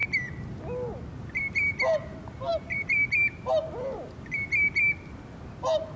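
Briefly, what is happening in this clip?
Many birds calling over one another in short, repeated calls, some low and some high.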